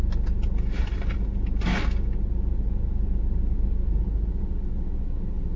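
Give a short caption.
Steady low rumble of a parked car's engine idling, heard from inside the cabin.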